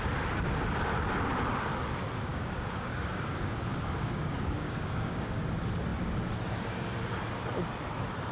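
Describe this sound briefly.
Road traffic at a street intersection.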